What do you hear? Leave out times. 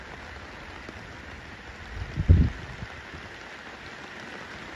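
Steady rain falling on wet pavement, an even hiss. A few dull low thumps come through.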